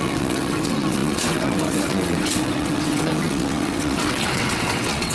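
Water moving and splashing in an aquarium over a low steady hum like a pump, with a few light clicks.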